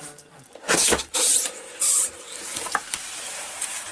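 Cardboard presentation box being opened by hand: three short scraping rustles as the lid is worked loose and lifted, about one, one and a half and two seconds in, then quieter handling with a small click.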